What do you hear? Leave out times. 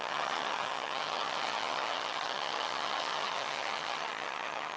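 Steady roar of large ocean waves breaking: an even rushing noise with no distinct events.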